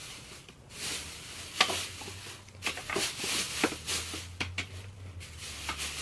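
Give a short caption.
Plastic trash bags rustling and crinkling, with scattered sharp knocks, as a pole prods and shifts bags of frames and books in a metal dumpster.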